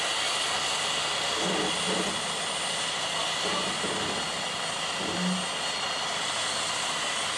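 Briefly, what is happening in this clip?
Heavy diesel truck idling with a steady hiss and high whine.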